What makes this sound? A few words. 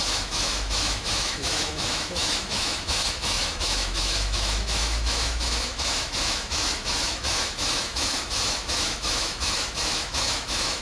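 steam locomotive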